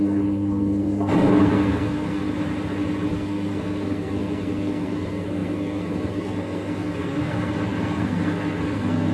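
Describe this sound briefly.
LG front-loading washing machine's drain pump running, a steady low hum with rushing water as the prewash water is pumped out.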